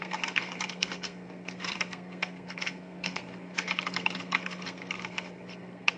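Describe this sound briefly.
Fast typing on a backlit mechanical keyboard.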